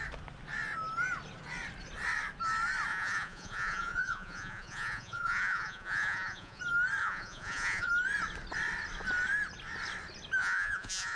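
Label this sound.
crow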